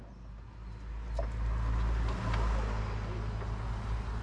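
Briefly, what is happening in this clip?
A motor vehicle running close by.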